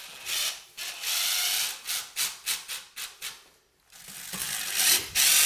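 Cordless driver with a long extension bit driving a screw through the side of a toilet's base into the floor, to hold the toilet down. It runs in several short bursts, then in a longer, louder run near the end.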